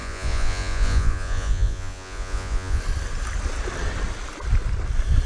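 Gusting wind buffeting the microphone, with waves splashing on the shore and the faint whir of a spinning reel being cranked as a hooked catfish is reeled in.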